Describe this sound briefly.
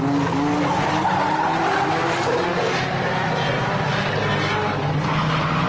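Several banger racing cars' engines revving hard together, their notes rising and falling as the cars race around the oval, with tyres skidding and scrabbling on the loose track surface.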